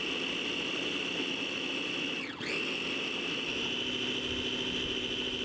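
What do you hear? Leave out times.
Small electric food processor running, its motor whining steadily as it blends a guacamole dressing of avocado, lemon juice and onion.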